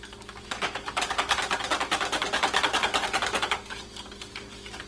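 Wire balloon whisk beating a cheese-powder, milk and water mixture in a plastic bowl: a rapid clatter of the wires against the bowl. It starts about a second in and drops to a softer stirring near the end.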